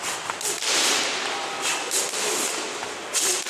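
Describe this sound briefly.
Boxing gloves and padded focus mitts smacking together in pad work: a series of sharp slaps, about half a dozen, some in quick pairs.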